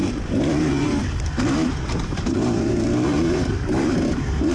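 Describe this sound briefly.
Off-road dirt bike engine revving hard and constantly rising and falling in pitch as the rider works the throttle along a rough trail, with frequent brief drops where the throttle is shut off.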